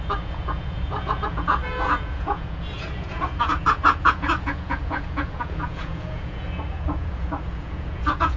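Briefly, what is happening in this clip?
Flock of young chickens clucking and calling in short, irregular notes.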